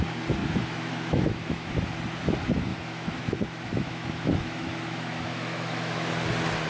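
Lasko 3733 20-inch box fan running on high: a steady motor hum under the rush of air from the blades, with irregular low thuds every few tenths of a second through the first half.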